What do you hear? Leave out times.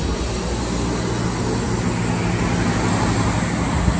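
A city bus pulling away from a stop, its drive humming steadily with low tones.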